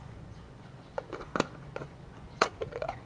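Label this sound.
clicks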